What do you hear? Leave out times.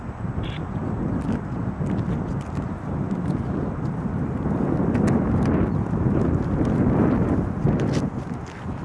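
Wind buffeting the camera microphone outdoors.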